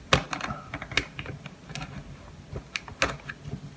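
Small scissors snipping through a sticker seal on a cardboard product box, with the box being handled: irregular light clicks and taps. The sharpest come about a third of a second in and just past three seconds.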